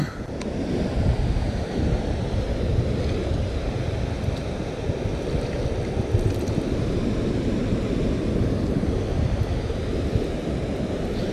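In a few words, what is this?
wind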